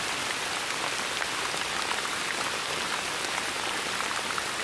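Steady rain: an even hiss with scattered small drop ticks, one a little louder about one and a half seconds in.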